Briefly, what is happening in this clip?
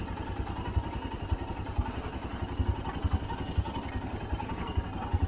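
Motorcycle engine running steadily at low speed while descending a steep mountain road.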